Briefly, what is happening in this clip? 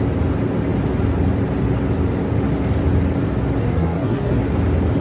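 Cabin noise of a Scania K94UB city bus under way: steady engine drone and road rumble.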